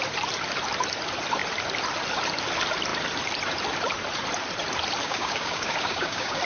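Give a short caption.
A mountain stream flowing and trickling steadily.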